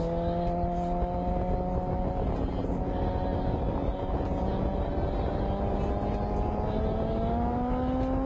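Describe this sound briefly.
Suzuki GSX-R1000's inline-four engine under hard acceleration on track, its note climbing in pitch and stepping down at a couple of upshifts, with heavy wind rush over the onboard camera.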